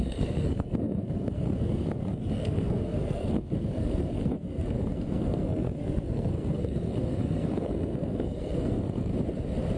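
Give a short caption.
Wind rushing hard over a helmet camera's microphone while skiing downhill at speed, a loud, steady low rush that does not let up.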